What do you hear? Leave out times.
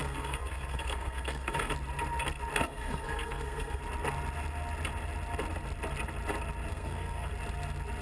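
Off-road kart engine running steadily while driving on a gravel road, heard from on board, with occasional knocks from the rough surface.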